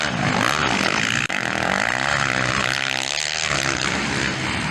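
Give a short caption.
Motocross dirt bikes racing on a dirt track: engines revving hard, the pitch rising and falling over and over as riders open and close the throttle through the corners, with several bikes heard at once.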